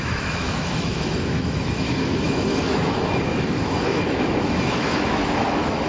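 Airbus A320 jet engines at takeoff thrust as the airliner rolls down the runway: a steady loud rush with a faint steady high whine, building slightly.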